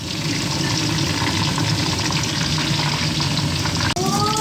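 Chicken pieces and eggplant wedges deep-frying in hot oil in a stainless steel wok: a steady sizzle that cuts out for an instant near the end.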